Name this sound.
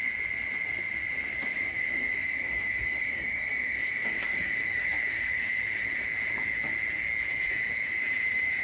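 whine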